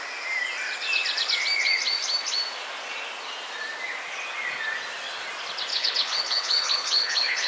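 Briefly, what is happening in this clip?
Forest ambience with several birds singing: short chirps throughout and a fast repeated trill a few times.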